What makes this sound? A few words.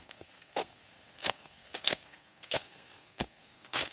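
footsteps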